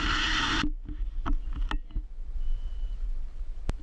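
Oars of a wooden rowboat knocking now and then in their rope-and-post oarlocks as the boatman rows, over a steady low rumble of wind and handling on the camera microphone. A loud rush of noise fills the first second.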